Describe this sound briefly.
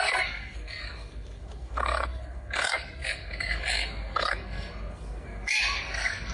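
Spix's macaws calling.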